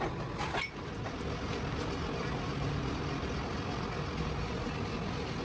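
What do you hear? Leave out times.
Metal lathe running steadily with a motor and gear hum.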